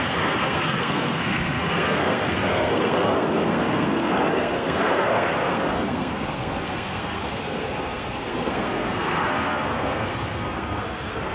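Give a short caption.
Airbus A321's twin jet engines at take-off thrust during its take-off roll.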